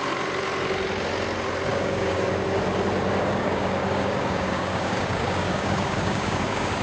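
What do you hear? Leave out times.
A line of vintage tractors driving past close by one after another, their engines running steadily, with cars following behind them.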